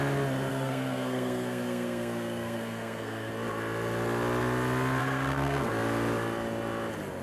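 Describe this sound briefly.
Yamaha MT-07's parallel-twin engine heard from the rider's seat, its revs climbing and falling again and again with throttle and gear changes.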